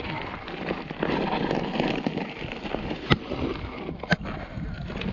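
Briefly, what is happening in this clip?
Mountain bike rolling over a rough dirt trail: a steady rushing noise from the tyres and the ride, with several sharp clacks as the bike rattles over bumps.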